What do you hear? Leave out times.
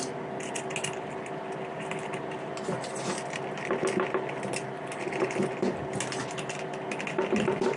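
Small metal screws, nuts and washers clicking and tapping as clear plastic eye shields are fitted to a bench grinder's wheel guards.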